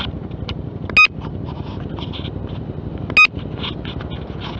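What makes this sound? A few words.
clicks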